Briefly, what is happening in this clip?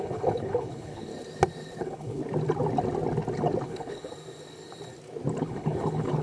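Scuba diver breathing through a regulator underwater.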